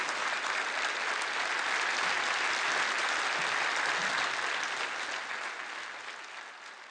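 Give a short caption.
Audience applauding steadily.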